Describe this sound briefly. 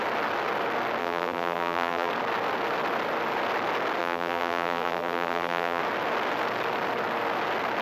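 Rush of airflow over an RC plane's onboard camera in flight, mixed with the steady drone of its motor and propeller.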